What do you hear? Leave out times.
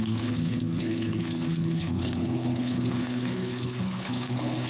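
Chopped shallots sizzling and crackling in hot sesame oil in a stainless steel kadai as they are stirred, with a metal spoon scraping and now and then clicking against the pan.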